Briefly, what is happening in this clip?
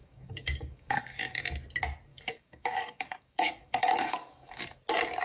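Metal spoon scraping thick, set coconut cream out of an opened tin can into a glass jar.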